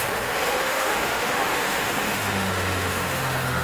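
Small hatchback car driving slowly past on a cobblestone street. Its engine hum grows louder and steadier about halfway through as it comes close.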